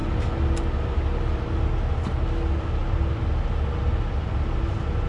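Steady low rumble of an idling engine, with a faint hum that comes and goes and a few light clicks.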